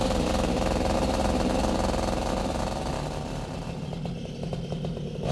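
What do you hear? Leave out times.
Air Conception Tornado 280 paramotor's two-stroke engine and propeller running on a new engine's warm-up for break-in. It runs steadily.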